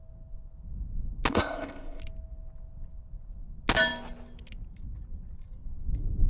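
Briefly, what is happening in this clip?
Taurus Deputy .45 Colt single-action revolver firing Cowboy Action loads.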